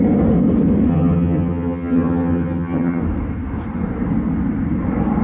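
A steady low rumble with no clear tone, swelling and easing slightly.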